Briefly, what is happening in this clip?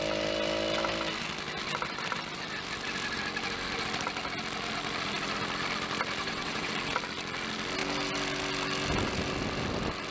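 Small engine of a motorized bicycle running under way at a steady pitch.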